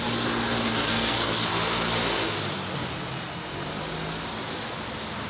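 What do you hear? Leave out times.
City street traffic.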